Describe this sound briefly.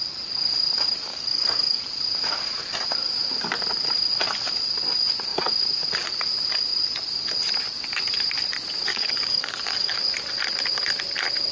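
Crickets chirring in one steady high tone, over scattered clicks and rustles of food being handled at a portable gas stove.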